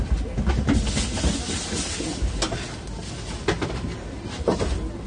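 Hands patting and folding oiled msemen dough on a stainless-steel counter: soft slaps and scattered taps and knocks on the metal, with a short low pitched sound amid a cluster of knocks near the end.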